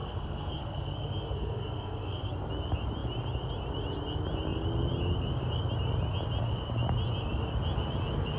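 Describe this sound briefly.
Electric motors and propellers of a remote-control B-25 Mitchell model flying past overhead.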